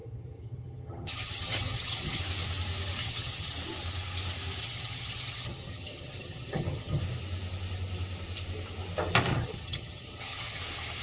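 Potato chunks frying in hot oil in a wok: a steady sizzling hiss that starts suddenly about one and a half seconds in, with a low hum underneath. A metal spatula knocks once against the wok about nine and a half seconds in.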